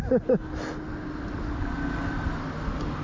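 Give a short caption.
Huck Cycles Stinger 3000 electric moped riding along a street: steady wind and road noise with a faint, even electric-motor hum.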